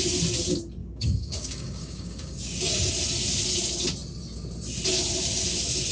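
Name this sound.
faucet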